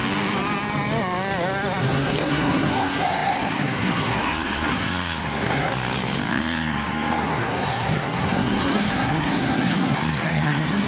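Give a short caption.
Motocross bikes racing, their engines revving up and falling back as the riders work the throttle and shift through the gears. Several engines overlap, each pitch rising and dropping.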